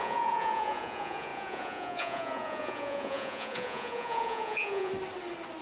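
Kobe Municipal Subway 1000 series car's GTO-VVVF inverter and traction motors whining in a chord of tones that falls steadily in pitch as the train slows under electric braking. A sharp click about two seconds in.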